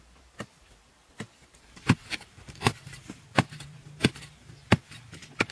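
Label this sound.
digging tool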